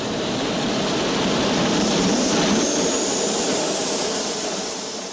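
Homemade Kamps-design model jet engine, a small gas turbine, running: a loud rushing noise with a high whine that slowly rises in pitch.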